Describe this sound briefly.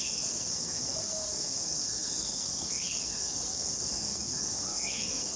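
Steady, unbroken high-pitched chorus of insects such as crickets.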